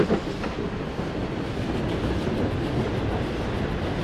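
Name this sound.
steam train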